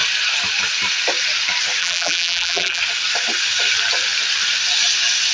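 Dried fish sizzling steadily as it fries in hot oil in a non-stick kadai, with scattered light ticks as a spatula stirs it.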